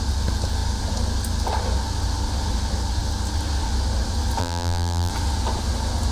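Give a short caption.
High-pressure sewer jetter running steadily while its hose is fed into a drain pipe: a constant low rumble under a steady hiss, with a few faint knocks from the hose.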